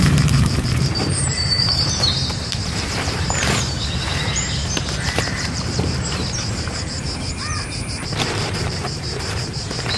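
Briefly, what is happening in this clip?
Forest insects buzzing steadily at a high pitch.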